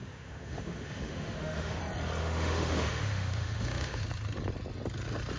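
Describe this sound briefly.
Yamaha ATV engine running as the quad bike rides over sand, its pitch and loudness rising and falling with the throttle.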